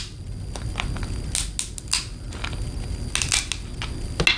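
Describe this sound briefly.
Seafood shells being cracked and pulled apart by hand while eating: sharp cracks and snaps that come in clusters, over a steady low hum.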